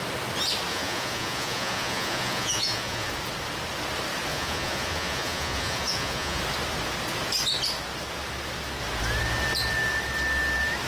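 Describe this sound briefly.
A lovebird's rapid chattering trill.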